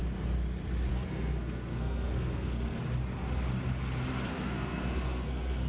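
Motor vehicle engine idling: a steady low rumble.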